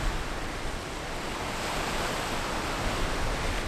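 Strong snowstorm wind blowing hard, buffeting the microphone with heavy low gusts in the first second, then a steady rush.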